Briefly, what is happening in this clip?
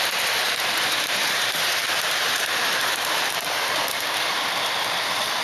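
Lionel and Marx O-gauge model trains running on three-rail track, a steady rushing rattle of small metal wheels on the rails with faint clicking.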